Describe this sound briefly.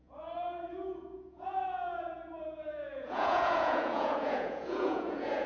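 A large group of cadets chanting a military marching cadence in unison, loud shouted lines with short breaks between them.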